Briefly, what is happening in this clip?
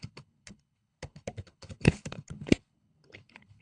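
Typing on a computer keyboard: irregular runs of key clicks, with two short pauses.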